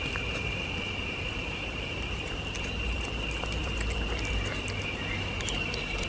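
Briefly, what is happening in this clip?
Steady high-pitched drone of insects chirring outdoors, over a low rumble.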